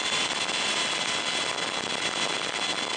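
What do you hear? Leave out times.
Yamaha outboard motor running at high speed with a steady high whine, nearly buried under loud rushing wind and spray noise on the microphone.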